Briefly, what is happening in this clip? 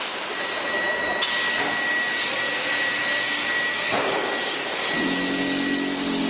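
Grinding ball production line machinery running: a loud, steady mechanical noise with a constant high whine.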